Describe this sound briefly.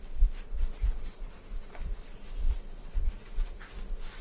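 Muffled low thumps with faint rustling: apron fabric being handled and tied close to the microphone.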